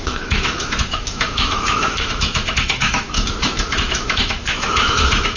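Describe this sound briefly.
Typing on a computer keyboard.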